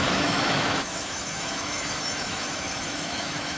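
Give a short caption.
Ustunkarli UHM 140 H vertical log bandsaw sawing a log fed on its hydraulic log carriage.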